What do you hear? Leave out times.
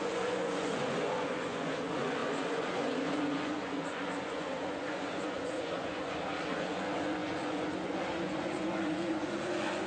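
V8 dirt late model race cars running laps at racing speed, the pack's engines rising and falling in pitch as the cars accelerate down the straights and lift for the turns.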